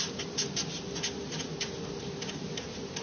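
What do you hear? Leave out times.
Black marker pen writing on paper: an irregular run of short scratchy strokes and taps. A faint steady low hum runs beneath.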